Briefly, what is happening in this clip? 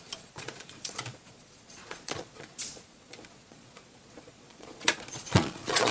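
Hands working a new self-adhesive cutting strip into a Silhouette cutting machine.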